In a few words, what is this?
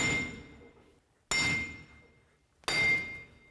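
hammer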